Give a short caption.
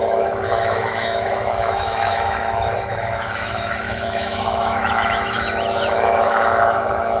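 Engine of a small aircraft in flight, heard from the ground as a steady, even drone.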